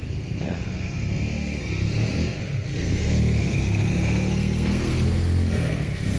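Engine of a 250 cc Raptor-style ATV running, revved up in the middle and settling back near the end.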